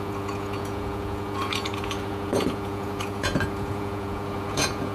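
Several light metallic clinks as the steel tube and spindle of an inner bearing puller are handled and lifted off the brake disc they brace against, over a steady background hum.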